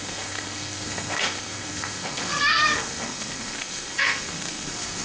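Two cats tussling: one cat gives a single short, wavering meow about halfway through. A few sharp knocks come before and after it, loudest about a second in and again near the end.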